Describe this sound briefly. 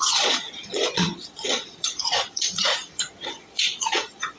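A person chewing and crunching food eaten by hand, in an irregular run of short bites and mouth sounds.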